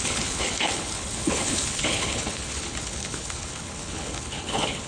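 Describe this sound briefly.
Chicken wings sizzling on a charcoal kettle grill in a wire grill basket: a steady hiss with scattered sharp pops and crackles, a few louder clusters of them along the way.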